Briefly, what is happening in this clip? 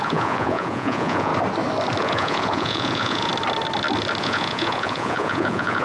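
Dense, rain-like rush of water noise, thick with small crackles and patters.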